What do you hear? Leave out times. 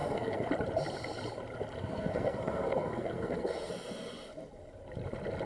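Scuba regulator breathing heard underwater.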